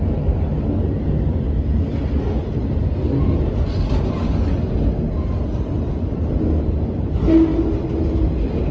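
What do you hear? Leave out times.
Freight train of enclosed autorack cars rolling past close by: a steady rumble of steel wheels on the rails.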